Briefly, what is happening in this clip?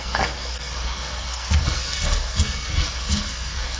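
Red silicone spatula stirring and scraping chili paste and seasonings in a stainless steel pan of soybean sprouts.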